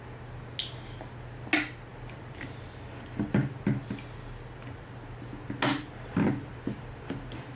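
Plastic sippy cups knocked and set down on a table: a handful of sharp clicks and knocks at irregular intervals, over a steady low hum.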